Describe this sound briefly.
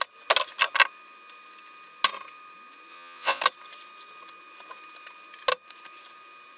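Metal clicking and clattering as a nut and tools are handled on a steel welding bench beside a car's front subframe.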